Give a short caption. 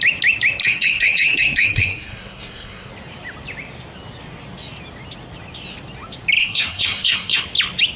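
Nightingale singing.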